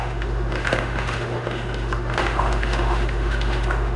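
A spoon stirring chunks of beef and vegetables in a pot of wet stew, with scattered scrapes and light knocks against the pot. A steady low hum runs underneath.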